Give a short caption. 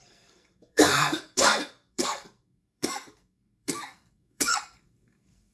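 A man coughing over and over in short separate coughs, about a dozen of them, with a few faint clicks before the coughing starts.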